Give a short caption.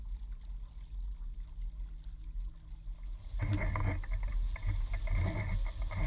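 Water rushing and slapping along the hull of a Hobie 16 catamaran under sail, over a steady low rumble.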